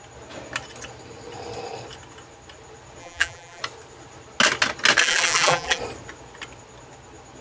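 Small hard-plastic Kyutama capsule toys being handled, with a few light clicks, then a loud burst of rapid plastic clicking and clattering about four and a half seconds in as one capsule is set down and another picked up.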